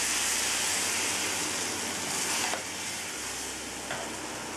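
Loud sizzling of liquid moong dal poured onto a hot tempering of oil, garlic, dried red chilies and curry leaves in a frying pan, slowly easing off as it bubbles, with a brief click about two and a half seconds in.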